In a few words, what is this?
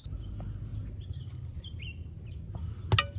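saucepan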